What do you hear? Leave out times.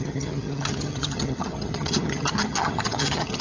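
A kitten's claws scratching and gripping a weathered wooden post.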